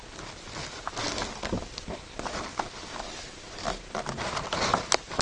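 Plastic packaging rustling and clicking as a model locomotive is worked out of its moulded tray: irregular small clicks and crinkles, with a few sharper clicks near the end.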